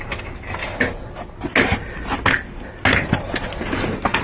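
Light metal clicks and rattles from a steel-tube baby cradle frame and its hanging chain being handled and unhooked from the stand, with a sharper knock about three seconds in.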